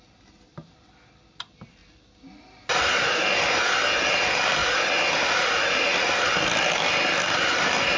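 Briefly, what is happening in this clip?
A few faint clicks.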